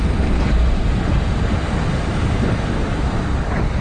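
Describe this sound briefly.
Wind rushing over the microphone of a moving bicycle.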